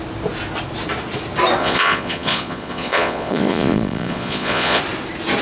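Rummaging for a screwdriver: irregular clatters and knocks of tools and drawer being moved about, loudest about two seconds in and again about three and a half seconds in.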